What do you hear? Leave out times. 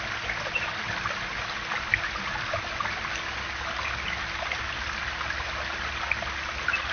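Water running and trickling steadily over a stacked-stone garden waterfall, with a faint steady hum underneath.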